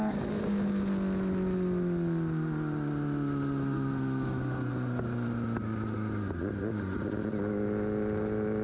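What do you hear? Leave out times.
Sport motorcycle engine under way, its note rising and falling in pitch as the throttle is opened and rolled off.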